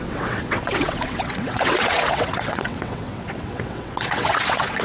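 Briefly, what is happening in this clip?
A hooked carp thrashing and splashing in shallow water as it is pulled ashore, in irregular bursts of splashing.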